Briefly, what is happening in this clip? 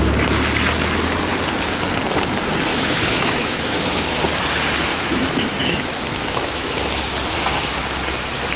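Traffic on a wet street: car tyres hissing on wet asphalt over a steady background hiss.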